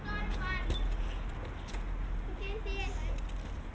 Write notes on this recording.
At kids playground. Recorded with sennheiser ambeo headset